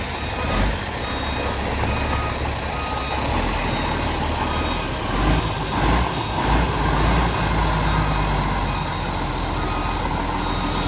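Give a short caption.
Semi-truck engine running as it manoeuvres a heavy trailer-mounted drilling rig.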